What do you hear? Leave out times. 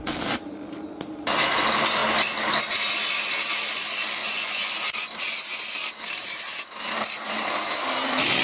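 A power tool working metal: short, irregular bursts of grinding over a steady motor hum.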